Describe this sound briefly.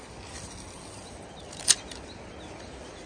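Steady low rumble of wind and flowing river water.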